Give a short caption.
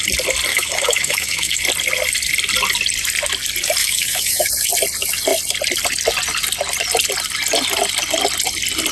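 Water trickling and dripping into a garden pond: a steady light splash with many small, irregular drips.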